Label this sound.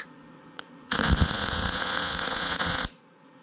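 welder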